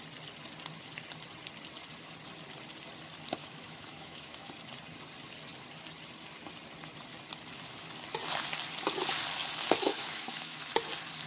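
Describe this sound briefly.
Ground meat, sliced hotdogs and ham sizzling in a nonstick frying pan.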